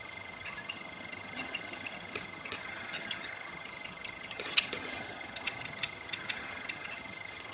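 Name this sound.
soldering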